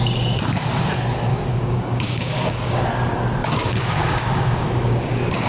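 Volleyball rally: four sharp smacks of hands and arms striking the volleyball, roughly a second and a half apart, over a steady low hum.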